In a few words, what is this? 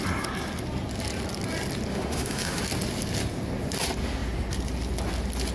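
store ambience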